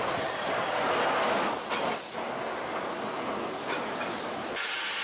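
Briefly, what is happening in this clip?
Steam locomotive letting off hissing steam.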